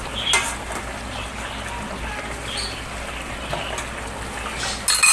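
A metal spoon knocking against a stainless steel pot as pieces of fish in coconut milk are turned over, with a few light clicks. Near the end comes a sharp, ringing clink of metal cutlery set down on a ceramic plate, the loudest sound.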